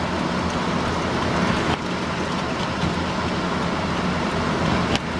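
A pickup truck's engine runs steadily under the constant rush of blizzard wind and blowing snow.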